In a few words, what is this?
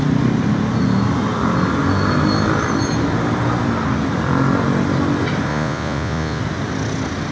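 motor traffic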